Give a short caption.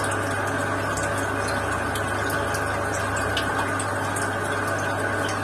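Aquarium air-driven sponge filters bubbling: a steady soft wash of bubbling water with many small scattered pops at the surface, over a steady low hum from the pump.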